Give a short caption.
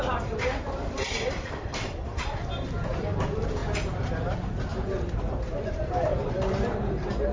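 A knife chopping a large catla fish into pieces on a wooden board.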